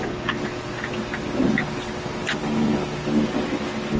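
Fluffy slime being squeezed and stretched by hand, giving a scattered few small sharp clicks and pops at irregular intervals over a faint steady hum.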